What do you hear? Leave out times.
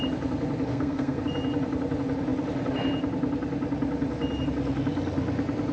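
Motorcycle engine idling steadily while the bike stands still.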